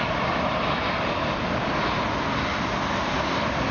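Twin-engine jet airliner on final approach, its engines running with a steady rushing noise.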